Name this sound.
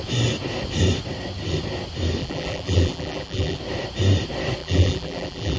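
dog breathing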